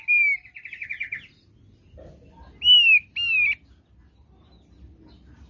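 Thick-billed heleia (opior paruh tebal) singing: a few clear whistled notes, then a quick trill about half a second in, then two loud down-slurred whistles around two and a half seconds in.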